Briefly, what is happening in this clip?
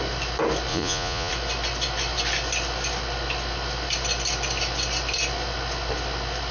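Scattered metallic clinks, taps and rattles of small parts and hand tools being handled at a car's carburetor.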